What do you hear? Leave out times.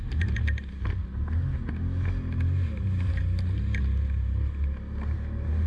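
Jet ski engine running at speed, its low note stepping up and down a few times, mixed with wind on the microphone and occasional slaps of water against the hull.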